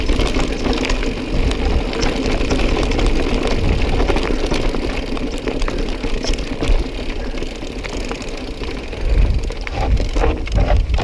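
Mountain bike rolling over a rough gravel track: a steady crunch of tyres with dense small rattles and clicks from the bike, over wind rumbling on the microphone.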